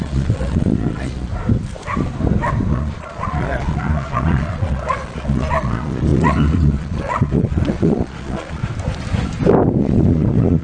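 A dog making short, high vocal sounds, about one a second, over a steady low rumble.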